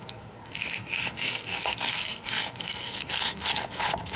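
Fillet knife slicing through a mangrove snapper: a quick run of short scraping strokes as the blade rasps through flesh and scales and against the table.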